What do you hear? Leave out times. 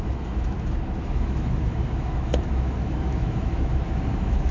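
Cabin noise of a Renault Kwid gaining speed at around 90 km/h: a steady low rumble of road and engine from its freshly overhauled three-cylinder petrol engine, rising slightly in level.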